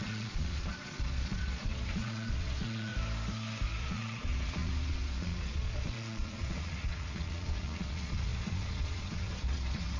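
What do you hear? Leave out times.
Pig blood curd sizzling in hot oil in a steel wok as it is stir-fried, with a wooden spatula now and then clicking and scraping against the pan.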